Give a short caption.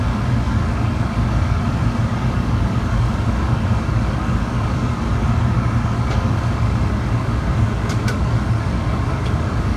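Steady rushing noise with a low hum from the gas stove and kitchen, with a few faint ticks scattered through, as cooking oil heats in a pan before frying.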